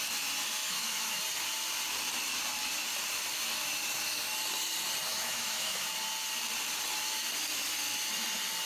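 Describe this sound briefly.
Gtech AirRam 2 cordless upright vacuum cleaner running steadily as it is pushed across the floors, with an even motor whine.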